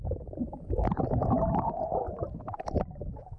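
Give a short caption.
Underwater lake sound picked up with the microphone submerged: muffled gurgling and bubbling water, with all the higher sound cut off.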